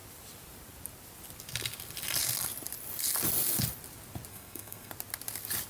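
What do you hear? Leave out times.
Crisp raw celery and broccoli tearing and crunching.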